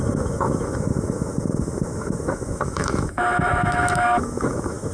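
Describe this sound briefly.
Small boat at sea: a steady engine-like rumble mixed with wind on the microphone, with irregular knocks and rattles throughout.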